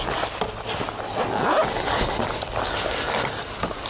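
Zip of a small soft carry case for an E-collar kit being drawn open in short strokes, with scattered clicks and rustles of the case being handled.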